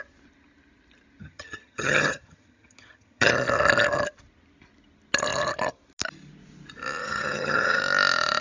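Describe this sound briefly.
A young woman burping repeatedly.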